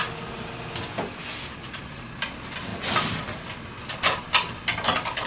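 Light clicks and knocks of metal bike parts being handled: the detached handlebars and brake cables of a folding bike being moved and set down against the frame, with a brief rustle about two and a half seconds in and a quick run of clicks in the second half.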